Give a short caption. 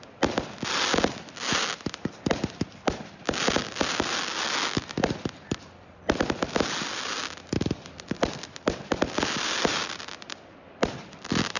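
Fireworks display.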